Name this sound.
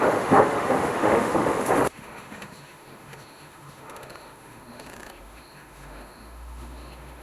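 footsteps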